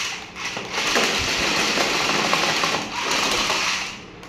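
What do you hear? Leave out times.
Toy remote-control stunt car's small electric motors and plastic gearboxes whirring, starting and stopping in quick spurts as it is driven.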